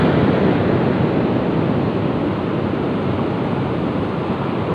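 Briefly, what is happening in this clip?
Ocean surf breaking and washing up a sandy beach.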